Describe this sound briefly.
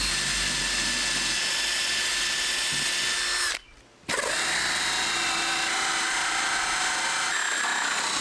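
Cordless drill running steadily, boring a pilot hole with a twist bit into a solid core door. After a brief break it runs again, spinning a hole saw that cuts a vent hole through the door, its pitch dropping a few times as the saw bites.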